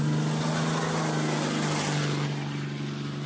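A 6.7 Cummins inline-six turbo-diesel in a Ram pickup, driving past loud under throttle. Its note rises in the first half-second, then holds steady and fades a little near the end. This is the stock sound, with the grid heater and factory intake manifold still fitted.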